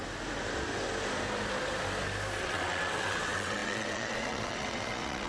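A motor scooter and a small flatbed truck driving past on a narrow street, a steady engine sound whose pitch rises a little and then eases off as they pass.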